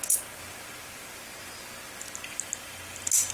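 A few small clicks of steel trigger parts in a Winchester Model 94AE lower tang being handled and pressed together, the loudest about three seconds in.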